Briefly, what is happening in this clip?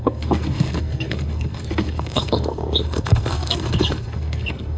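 Newly hatched chicks peeping in many short high chirps, with their mother hen clucking among them, over a steady low hum. A few sharp knocks.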